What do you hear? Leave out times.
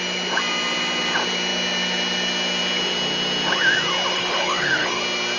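Stepper motors of a homebuilt three-axis CNC router whining in repeated rising-and-falling pitch sweeps as the axes speed up and slow down between moves, over a steady hum with high steady tones.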